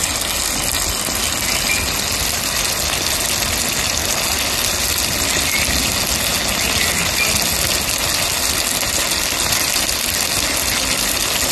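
Small fish, onion, tomato and chillies frying in oil in a black iron kadai: a steady sizzle with fine crackling.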